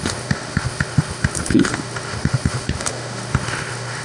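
Stylus tapping on a tablet screen while numbers are handwritten: a run of irregular light clicks, with one louder knock a little under two seconds in.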